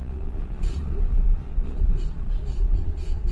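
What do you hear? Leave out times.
Tram running along its track, heard from on board: a steady low rumble of wheels on rails, with a faint hum and a few sharp clicks.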